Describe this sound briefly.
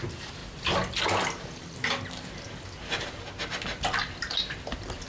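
Water splashing and sloshing in a bathtub in several short bursts as a wet kitten is held and washed.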